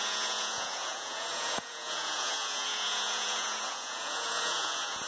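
Corded electric demolition hammer with a chisel bit running steadily as it chips glued-down wood flooring off the subfloor, with a brief break just under two seconds in.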